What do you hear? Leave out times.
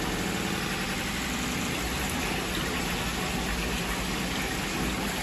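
Steady hiss of running water with no distinct events.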